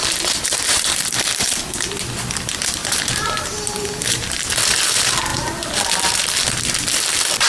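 Thin clear plastic bag crinkling around the hand as a baked bun is gripped and sawn in half with a serrated knife: irregular crackles, with a louder rustle about four and a half seconds in.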